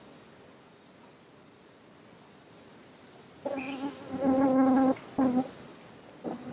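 An insect chirping steadily, short high rising chirps about twice a second, with a louder pitched animal call in a few bursts a little past the middle.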